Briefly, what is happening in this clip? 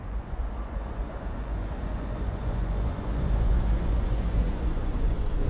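Road traffic, with a vehicle going by.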